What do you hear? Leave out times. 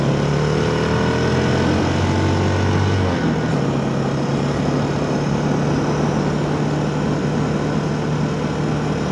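A motor vehicle's engine accelerating.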